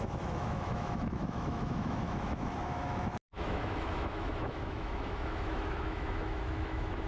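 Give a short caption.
Steady engine and road noise of a moving car.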